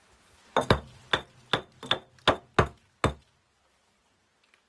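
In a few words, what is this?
tool strikes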